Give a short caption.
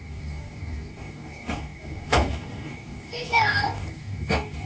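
Rolling pin knocking on the counter as roti dough is rolled out thin.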